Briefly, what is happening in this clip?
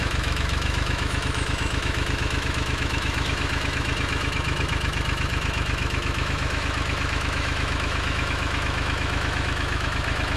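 International 275 tractor engine running steadily at a low, even speed as the tractor is driven off a trailer.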